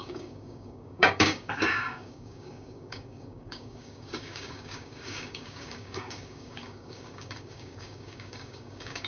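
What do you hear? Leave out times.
A glass jar set down on a metal tray table.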